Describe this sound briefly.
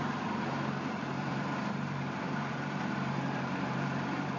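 A 1950 Massey-Ferguson tractor engine running steadily as the tractor drives across a field, an even low drone without revving.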